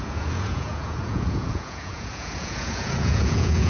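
Wind rumbling on the microphone of a camera carried on a moving bicycle: a steady noise that grows louder and deeper over the last second or so.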